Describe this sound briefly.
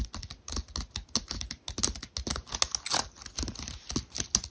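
Steady, fast typing on a compact keyboard with round keycaps: a continuous stream of soft key taps and clicks.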